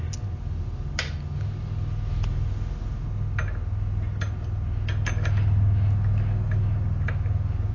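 Scattered light metallic clicks and taps as the steel clevis of a Ford tractor brake rod is fitted onto the brake lever by hand, over a steady low hum.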